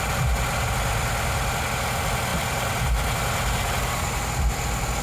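A 2008 Nissan Sentra's engine idling steadily, with a freshly installed cold air intake. The intake's connections are just being checked for air leaks, and the owner finds them solid. A couple of brief, dull low thumps come over the hum.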